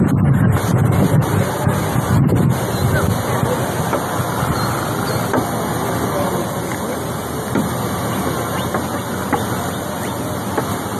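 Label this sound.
wind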